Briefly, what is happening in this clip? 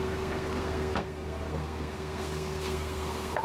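Restaurant kitchen at work: a steady hum of kitchen equipment.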